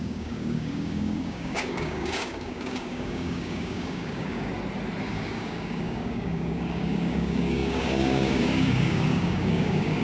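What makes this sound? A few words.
vehicle engine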